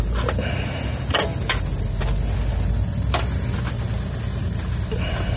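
A few sharp, small clicks of hardware as an accelerator cable end is worked onto the throttle linkage pin with a screwdriver, the loudest about a second in. Under them, a steady chorus of crickets.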